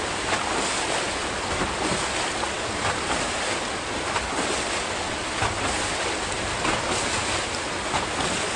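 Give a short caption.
Archimedes screw hydro turbine turning, its discharging water rushing and churning into the river as a steady roar with small, irregular splashing surges.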